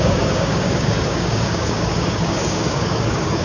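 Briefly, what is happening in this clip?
Steady low outdoor rumble with a hiss above it.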